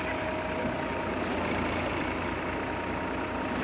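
Tractor engine running steadily, driving a Dashmesh paddy thresher whose drum is threshing rice straw as it is fed in.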